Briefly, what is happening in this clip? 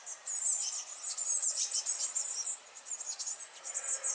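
Blue tit nestlings begging.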